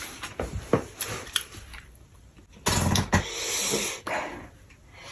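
A man breathing hard after eating extremely spicy instant noodles, with one loud rush of breath about two and a half seconds in and softer hissing breaths after it, among a few small clicks.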